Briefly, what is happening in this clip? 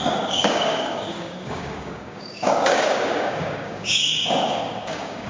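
Racketball rally.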